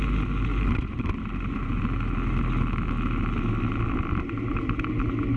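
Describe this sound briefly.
Motorcycle engine running under way with road noise.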